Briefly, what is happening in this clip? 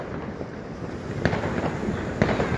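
New Year's Eve fireworks and firecrackers going off all around: a continuous crackle of bangs near and far.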